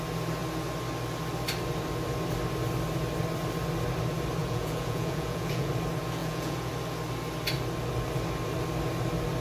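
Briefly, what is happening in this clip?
Conveyor pizza oven running with a steady mechanical hum, its blower and belt drive holding one even tone throughout, with a few faint clicks here and there.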